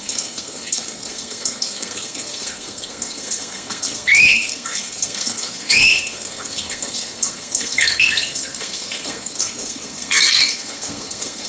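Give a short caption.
Shower spray hissing steadily over a bird perch.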